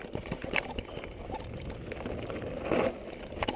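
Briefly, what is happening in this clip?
Mountain bike clattering and rattling down a rocky dirt trail, tyres crunching over loose stones, with irregular knocks and a few louder jolts.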